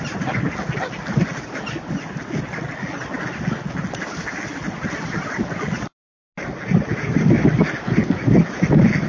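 A large flock of mallards quacking over one another in a continuous din. The sound drops out for a moment about two-thirds of the way through, then the calls come back louder.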